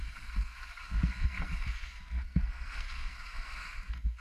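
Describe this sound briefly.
Skis scraping and hissing over snow through a run of turns, with wind rumbling on the camera's microphone and sharp knocks of skis or poles. The scraping comes in two long stretches with a quieter pause between them.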